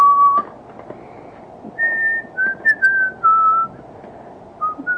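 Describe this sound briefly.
A person whistling a tune in clear single notes that step up and down.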